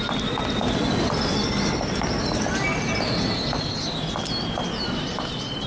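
A caged songbird singing one long unbroken warbling trill that steps up and down in pitch. Sharp footsteps click on cobblestones under it.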